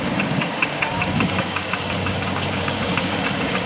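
Kubota RT120 two-wheel walk-behind tractor's single-cylinder diesel engine idling steadily, with a rapid, even diesel clatter over its low hum.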